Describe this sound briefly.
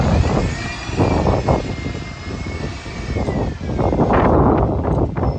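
Alexander Dennis Enviro200 MMC single-decker bus pulling away.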